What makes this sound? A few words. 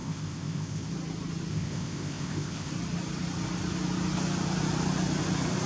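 mechanical drone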